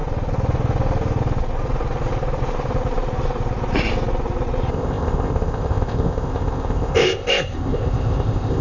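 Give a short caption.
Royal Enfield motorcycle engine running steadily at low speed, heard from the rider's seat.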